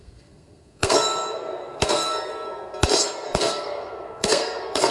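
Six shots from a Smith & Wesson M&P Shield 9mm pistol, each followed by the ring of a hit steel target. The shots come about a second apart, with some pairs closer together.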